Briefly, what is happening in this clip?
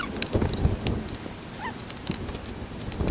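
Snow knocked and shaken off laden tree branches, falling in clumps with a light patter and scattered soft taps.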